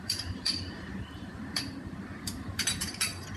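A few light metallic clinks and taps of kitchen utensils against stainless steel vessels while ingredients are added to a pressure cooker, with several close together about two and a half seconds in.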